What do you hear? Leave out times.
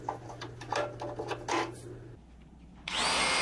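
Handheld rotary tool running at high speed.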